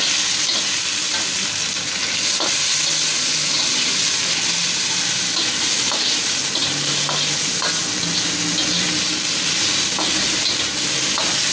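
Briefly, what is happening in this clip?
Chicken, onion and garlic sizzling in hot oil in a steel wok while being sautéed.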